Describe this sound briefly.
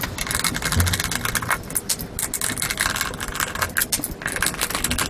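Hand screwdriver undoing Torx screws from a plastic sound symposer housing: a run of quick clicks and scrapes.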